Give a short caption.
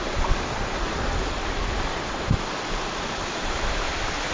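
Waterfall rushing steadily, heard from right at the top of the falls.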